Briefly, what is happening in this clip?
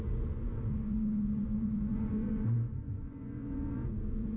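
Honda Civic Type R EP3 race car's four-cylinder engine heard from inside the cabin under hard racing. The engine note climbs and falls with throttle and gear changes.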